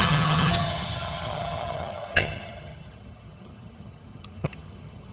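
Milling machine with its end mill in a freshly cut key slot in a steel hub: the motor runs steadily, then is switched off and its whine falls in pitch as the spindle winds down, followed by a sharp click.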